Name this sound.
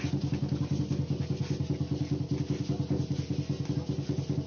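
drum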